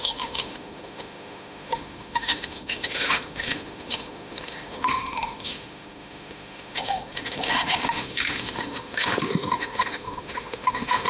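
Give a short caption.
Hex driver and small screws and parts clicking and clinking against an RC touring car chassis as a screw is fitted and tightened. Scattered soft clicks.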